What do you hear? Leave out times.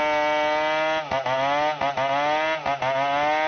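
Chainsaw cutting into the base of a standing tree trunk at full throttle, its engine note dipping briefly under load in the cut.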